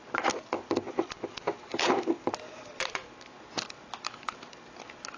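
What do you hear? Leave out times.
Thin plastic wrapping being peeled off and crinkled on a small hard clear plastic case, with irregular clicks and taps as the case is handled, coming in uneven bursts.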